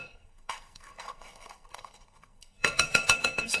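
Light taps, then a quick run of about ten clinks near the end, each leaving a short glassy ring: a measuring spoon knocking baking soda into a glass mixing bowl.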